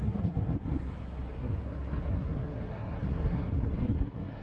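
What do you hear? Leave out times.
Steady noise of road traffic passing on a busy road.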